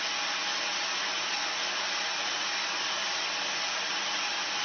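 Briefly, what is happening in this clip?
KRAIS PanelMill-PF tube milling machine running steadily, its motor turning a head with three carbide inserts as it mills Inconel cladding off a 2.5-inch boiler tube. An even, unbroken whirring with a few steady tones.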